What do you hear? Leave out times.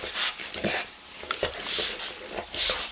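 Panting in short, repeated breaths.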